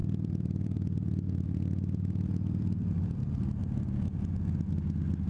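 Harley-Davidson V-Rod Muscle's V-twin engine with Vance & Hines slip-on exhausts, running steadily under way at low speed, heard from a microphone inside the rider's helmet. The engine note changes about three seconds in.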